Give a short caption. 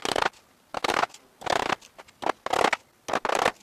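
Hand sanding of a wooden hive-roof board with sandpaper.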